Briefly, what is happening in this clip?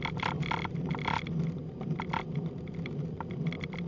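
A motor vehicle engine running steadily, with a constant rattle of irregular clicks and knocks over it.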